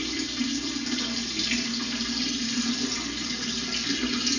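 A steady stream of liquid splashing into the water of a toilet bowl, the sound of someone urinating into a toilet, running unbroken.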